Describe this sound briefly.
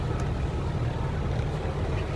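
Mercedes-Benz trial truck's diesel engine running steadily at low revs as the multi-axle truck crawls over a rutted dirt slope: a deep, even rumble.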